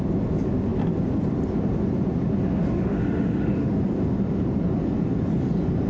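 Steady cabin noise inside an Airbus A330-200 airliner on approach to land: the low, even roar of the engines and the airflow around the fuselage.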